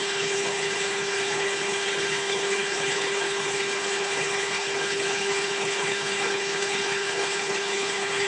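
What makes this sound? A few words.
lathe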